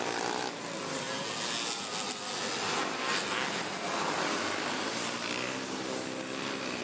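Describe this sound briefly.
Engines of several racing three-wheelers (ATCs) on a dirt track, revving up and dropping back again and again, their pitch rising and falling as the trikes accelerate and back off.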